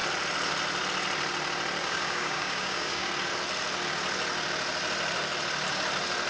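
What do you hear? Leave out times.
John Deere compact tractor's diesel engine running steadily while it carries a round hay bale on its front loader.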